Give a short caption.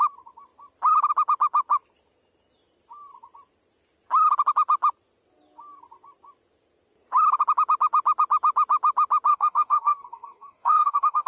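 Zebra dove (perkutut) calling.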